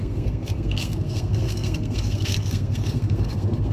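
Moving train's steady low running rumble, heard from inside a closed first-class AC coupe compartment, with scattered light clicks and rattles that are busiest about a second to two and a half seconds in.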